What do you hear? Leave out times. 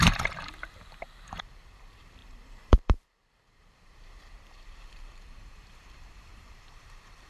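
Sea waves washing over a camera held at water level in shallow surf, sloshing and gurgling.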